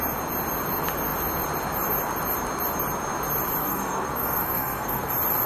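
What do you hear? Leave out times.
Outdoor railway-station ambience with no train passing: a steady low background noise, with faint, irregular high-pitched chirping or ringing over it.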